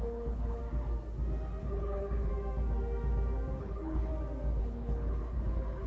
A brass band plays at a local fest or a wedding party. Its sound carries through the air through the neighbourhood.